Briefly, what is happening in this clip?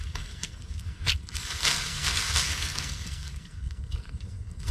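Dry leaves and compost being shovelled and forked: rustling and crunching, with scattered sharp knocks and scrapes of the tools.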